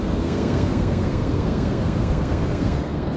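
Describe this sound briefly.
Ocean surf breaking and washing up the beach, with wind rumbling on the microphone.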